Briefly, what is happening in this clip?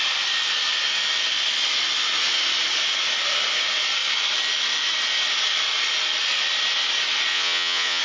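Electric sheep shears running steadily with a high buzz as the cutter works through a ram's wool fleece.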